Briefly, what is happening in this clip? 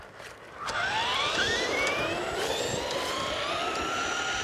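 RC monster truck's motor and gears whining as it runs along asphalt at nearly, but not quite, full throttle.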